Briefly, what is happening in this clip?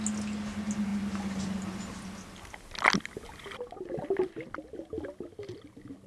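Seawater rushing and spraying into a sailboat's bilge through the open propeller shaft stern tube while the shaft seal is being changed afloat, over a steady low hum.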